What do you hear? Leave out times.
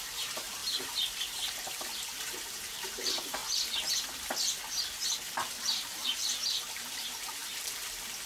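Steady trickling water with many short, high chirps from small birds scattered throughout.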